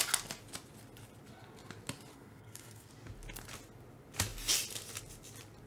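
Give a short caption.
A foil trading-card pack wrapper being torn open and peeled back by hand, in several short, irregular rips and crinkles.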